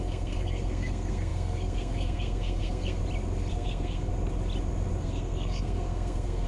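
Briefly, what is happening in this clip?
Wild birds calling in short, rapidly repeated chirping trills over a steady low rumble.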